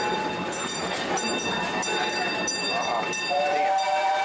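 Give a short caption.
Narrow-gauge steam train rolling along, heard from an open passenger car.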